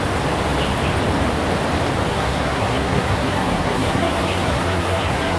石頭埔, 淡水區, New Taipei City - Bird and wave sounds
Sound of the waves, Bird sounds, ruins
Zoom H2n MS+XY